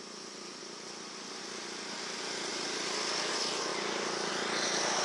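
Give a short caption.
A motor vehicle's engine and road noise growing steadily louder as it approaches, over a steady high chirring of insects.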